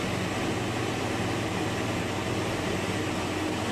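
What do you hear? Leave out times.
Boeing 747-400 cabin noise on the ground.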